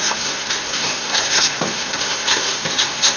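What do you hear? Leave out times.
Marker pen writing on paper: a run of faint, short strokes as letters and numbers are written.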